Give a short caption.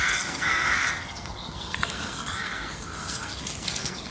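Crows cawing: about seven short, harsh caws, several coming in pairs. Faint ticks and rustles from steps in the grass underneath.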